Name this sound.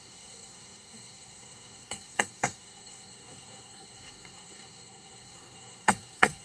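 hammer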